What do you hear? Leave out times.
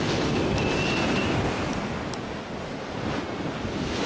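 Ocean waves.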